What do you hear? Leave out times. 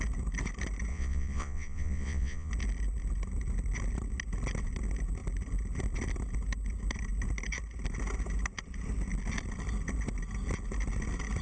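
Wind buffeting an action camera's microphone during a fast mountain-bike descent on a dirt trail, a steady deep rumble, with frequent knocks and rattles as the bike goes over bumps.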